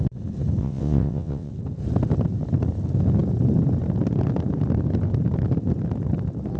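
Wind buffeting the microphone, mixed with the rumble of a vehicle travelling at speed on the highway, heard from the open back of the truck. It breaks off for an instant near the start, then runs on unchanged.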